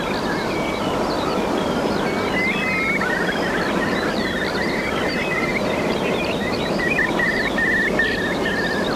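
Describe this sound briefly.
Outdoor birdsong: many birds chirping and calling over a steady background hiss.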